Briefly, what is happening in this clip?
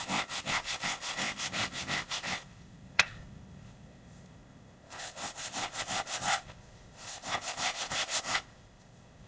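Folding pruning saw cutting through a wooden pole with quick back-and-forth strokes, in several runs with short pauses between them. A couple of sharp knocks fall in the pauses.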